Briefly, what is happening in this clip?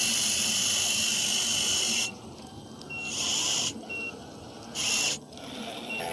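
Radio-controlled model bulldozer working.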